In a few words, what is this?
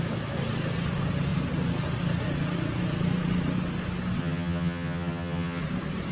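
ambient noise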